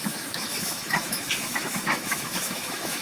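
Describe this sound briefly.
Team of draft horses pulling a loaded wooden hayrack: a steady low rumble with irregular sharp clinks and knocks from the harness and wagon.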